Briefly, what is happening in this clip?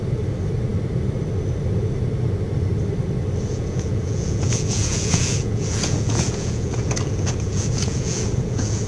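Steady low rumble of background room noise, with soft rustling of bedding and clothing as someone sits up in bed.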